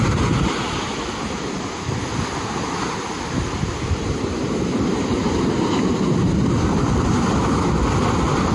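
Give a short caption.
Ocean surf.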